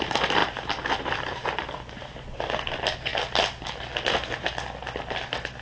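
Plastic bag of soft plastic fishing baits crinkling and rustling in the hands, with small irregular crackles throughout.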